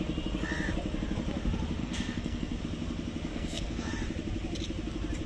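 An engine running steadily with a rapid, even pulse.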